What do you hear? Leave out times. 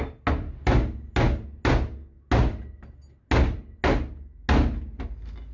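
Kitchen knife chopping on a cutting board.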